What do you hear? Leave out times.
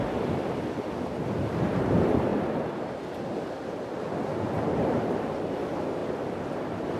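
Ocean surf: waves washing in, the noise swelling and easing several times.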